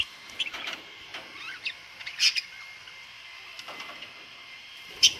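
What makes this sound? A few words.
budgerigar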